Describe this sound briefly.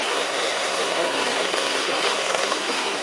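Cordless stick vacuum with a vacuum-mop (wet-cleaning) head running steadily as it is pushed back and forth over a hard floor. It makes a continuous motor whir with a faint steady high whine.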